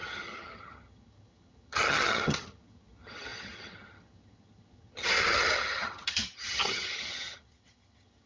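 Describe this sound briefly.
A woman breathing heavily and sighing close to the microphone.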